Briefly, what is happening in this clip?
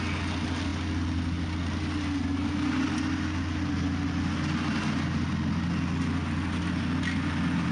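Case backhoe's diesel engine running steadily under light load while the hoe bucket works, with scattered light clicks and scrapes of the bucket moving through gravel and dirt.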